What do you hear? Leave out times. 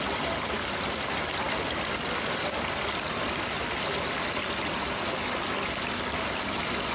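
Small artificial-rock decorative fountain: water pouring in a thin sheet from its spout and splashing into the basin below, a steady trickling with a faint steady hum underneath.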